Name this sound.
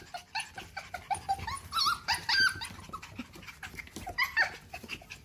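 puppy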